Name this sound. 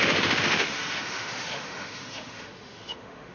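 machine gun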